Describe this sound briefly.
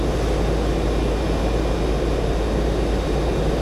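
Jet turbine engine of a jet-powered semi truck running, a loud steady rushing roar heard from an onboard camera.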